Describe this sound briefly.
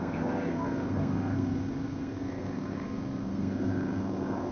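Distant shouts and calls from soccer players and onlookers over a steady low drone.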